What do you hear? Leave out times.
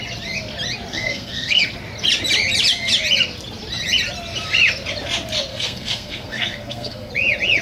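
A flock of cockatiels chirping and calling over one another.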